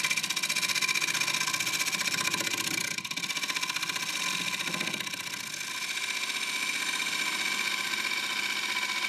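Wood lathe running, with a bowl gouge cutting into the inside of a spinning mango-wood bowl: a steady machine hum under the continuous rasp of the cut.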